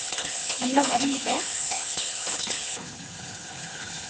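Sliced onions, green chillies and tomato sizzling in hot oil in a pressure cooker pot while a steel ladle stirs them, with light clicks of the ladle against the pot. The sizzle turns quieter about three seconds in.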